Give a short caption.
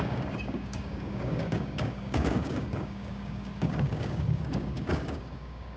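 Rear-loader garbage trucks working.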